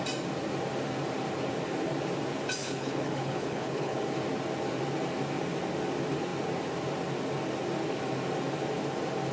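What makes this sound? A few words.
range hood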